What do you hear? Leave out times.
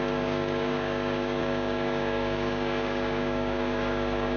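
Steady electrical mains hum: a constant buzz with many evenly spaced overtones and nothing else above it.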